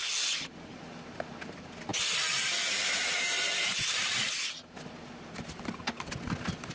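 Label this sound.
angle grinder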